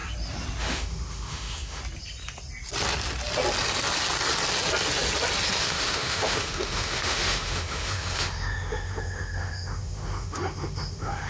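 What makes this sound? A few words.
plastic bag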